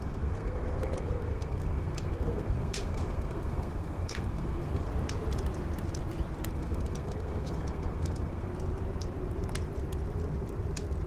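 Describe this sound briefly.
Campfire crackling with scattered sharp pops, over a strong wind that howls with a slowly wavering pitch and a low rumble underneath.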